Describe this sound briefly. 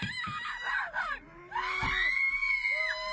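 People screaming in fright inside a car: long, high-pitched screams.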